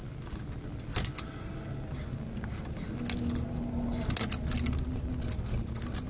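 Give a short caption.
Metal wrench clinking and clicking against a spin-on oil filter as it is fitted on and worked: a handful of sharp, irregularly spaced clicks with light metallic jangling in between.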